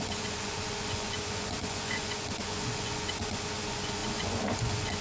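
Computer mouse clicking: about six quick clicks, each a press-and-release pair, spaced out over a faint steady hiss and hum.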